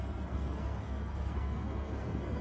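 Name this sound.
scooter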